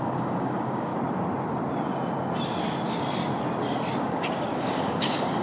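Backyard birds calling in short, high notes from about two and a half seconds in, over a steady low background rumble, with one sharp click near the end.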